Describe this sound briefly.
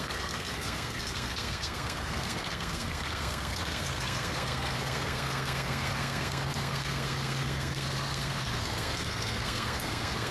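Steady rain of a windy shower falling, with fine drop ticks throughout.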